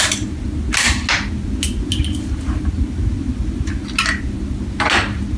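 Sharp metallic clicks and clacks at irregular spacing as a Sako Quad Range bolt-action rimfire rifle is handled between shots. Near the end a gunshot rings out with an echoing tail.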